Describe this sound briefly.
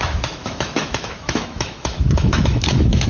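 Paintball markers firing across the field.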